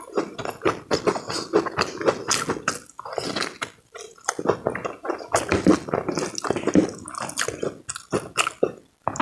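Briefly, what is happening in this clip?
Close-miked chewing of a mouthful of rice and Bengali vegetable dishes eaten by hand, with many short crunches and mouth clicks.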